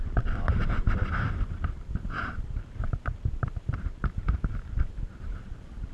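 Footsteps of someone walking quickly through dry scrub and tussock, with irregular crunching, brushing and knocking of boots and gear.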